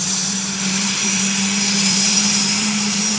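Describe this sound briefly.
IAR 330 Puma twin-turbine military helicopter running on the ground with its rotors turning: a steady engine and rotor noise with a high turbine whine, its pitch creeping up slowly as the engines spool up before takeoff.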